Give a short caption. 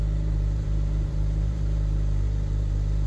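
A 2003 Toyota Matrix XRS's 2ZZ-GE 1.8-litre four-cylinder cold-starting through a DC Sport 4-2-1 ceramic header.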